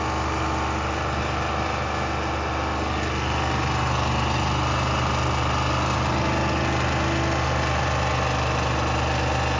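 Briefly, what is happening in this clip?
Chinese-made 2000-watt open-frame portable generator running steadily at constant speed, making a strange noise.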